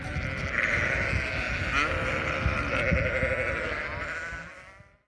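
Sheep bleating, several wavering calls overlapping, fading out near the end.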